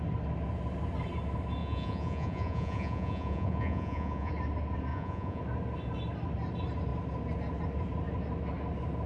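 Inside a New Flyer XD40 transit bus under way: steady low rumble of its Cummins L9 diesel and road noise, with a faint steady tone over it. A single thump a little under three and a half seconds in, as from the bus going over a bump.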